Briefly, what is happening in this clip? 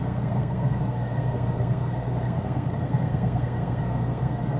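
Steady low mechanical hum, like an engine or motor running at idle, with a faint high whine held throughout and no breaks or changes.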